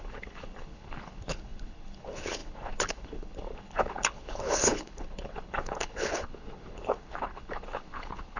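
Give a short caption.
Close-miked chewing and biting of spicy braised chicken.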